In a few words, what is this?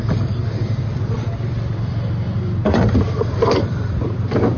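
hum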